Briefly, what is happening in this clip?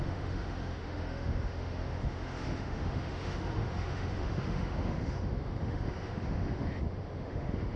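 Honda PCX 125 scooter's single-cylinder engine running at a steady cruise.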